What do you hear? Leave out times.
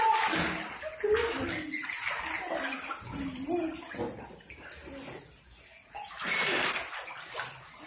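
Children splashing and paddling in a small above-ground pool, water sloshing and slapping irregularly.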